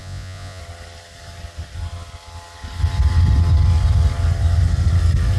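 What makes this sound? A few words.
wind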